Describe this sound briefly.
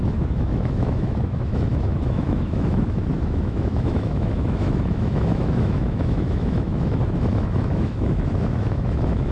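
Wind buffeting the microphone of a car-mounted camera while driving, mixed with road and tyre noise: a loud, steady noise strongest in the low end.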